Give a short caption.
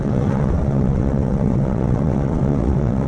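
A car driving at a steady pace, heard from inside: a continuous low rumble of tyres on asphalt and engine drone.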